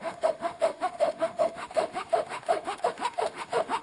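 Metal spoon scraping and stirring in a mesh strainer, pushing thick blended fruit juice through the mesh: quick, even scrapes, about five a second.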